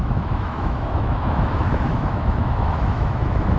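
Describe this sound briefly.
Steady road noise from a car driving along a paved highway: a low tyre-and-engine rumble with some wind noise over the microphone.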